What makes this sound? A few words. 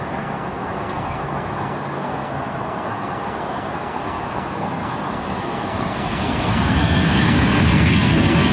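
jet engine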